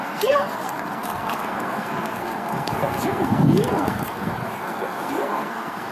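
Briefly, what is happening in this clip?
Footsteps of flip-flops slapping on concrete as a person walks a small dog at heel, over a steady outdoor noise haze.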